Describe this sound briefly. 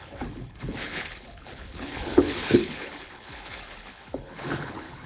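Handling noise as a Mecer inverter is lifted out of its box: plastic bag rustling and crinkling and cardboard and foam packing rubbing, with scattered knocks.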